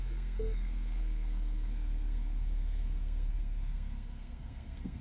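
Mini Cooper R56 engine just started and running at idle: a steady low rumble that swells over the first few seconds and eases near the end. A few short beeps sound in the first second.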